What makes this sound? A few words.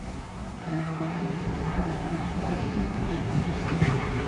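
shopping cart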